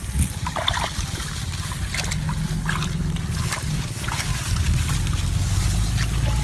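Hands groping and splashing in shallow muddy paddy water: light sloshes and small scattered splashes over a steady low rumble that grows louder toward the end.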